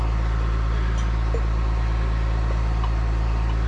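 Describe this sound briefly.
Medium-duty diesel truck engine idling steadily, with a couple of short metallic clinks as steel towing hardware is handled.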